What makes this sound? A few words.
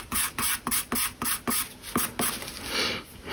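blender pencil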